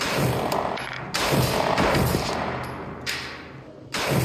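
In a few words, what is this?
gunshot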